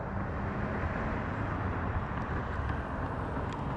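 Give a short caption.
1991 Mitsubishi 3000GT SL's 3.0-litre V6 running as the car drives along the street, its engine note rising and falling over a steady rush of road noise.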